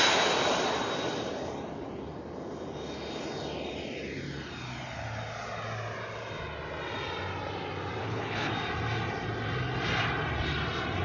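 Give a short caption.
Twin JetCat turbine engines of a 1/6-scale RC MiG-29 jet. They start with a steady high whine.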